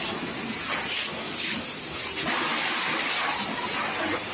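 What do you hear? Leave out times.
Strong water jet from a deck-wash hose hissing steadily as it blasts against a ship's steel deck and railing, with uneven surges of splashing.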